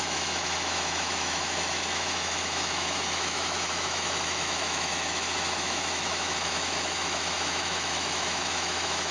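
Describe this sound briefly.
Tractor engine running steadily, driving a grain cart's unloading auger as it pours shelled corn into a semi grain trailer.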